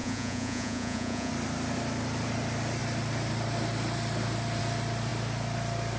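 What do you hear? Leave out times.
Pressure washer running steadily with a motor drone, and the hiss of water spraying from its wand onto a car's bodywork.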